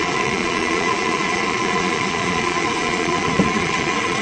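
Newly fitted toilet cistern inlet valve letting water in after the supply is turned back on: a steady hiss of the cistern slowly filling, with faint steady tones through it. One light tap about three and a half seconds in.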